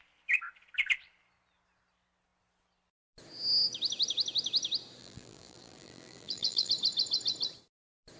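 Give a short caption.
Lutino peach-faced lovebirds chirping in short bouts.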